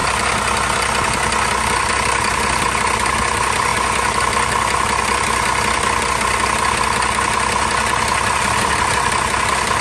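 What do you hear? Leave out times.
1989 Dodge Ram's 12-valve Cummins 5.9 L inline-six turbo diesel idling steadily under an open hood, still warming up from a cold start, with a steady high whine over the engine note.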